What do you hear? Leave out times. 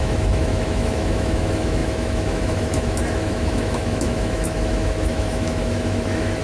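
Steady hum and hiss of an electric room fan, with a few scattered sharp little clicks of a screwdriver and small screws being handled on a plastic laptop base and desk.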